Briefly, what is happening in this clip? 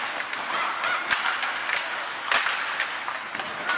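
Ice hockey play: skate blades scraping and carving on the ice in a steady hiss, with sharp clacks and knocks of sticks and puck scattered through it.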